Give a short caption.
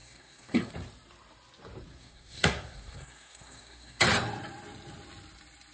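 Omelet sizzling in a stainless frying pan, a steady hiss.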